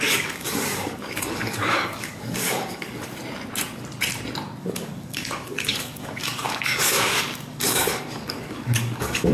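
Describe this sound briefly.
A person eating braised pork elbow close to the microphone: chewing and biting, with utensils clicking irregularly against the dishes.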